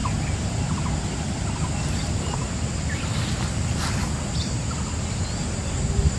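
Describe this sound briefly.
Rural outdoor ambience: a steady low background rumble and hiss under a constant thin high tone, with scattered short bird chirps and a few faint clicks.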